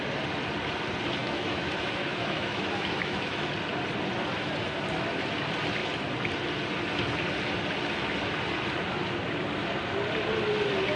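A large aluminium pot of biryani stock boiling hard over a gas burner makes a steady rushing, bubbling noise, with a few faint pops and ticks.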